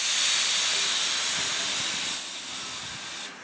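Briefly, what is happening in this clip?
Steam locomotive letting off steam.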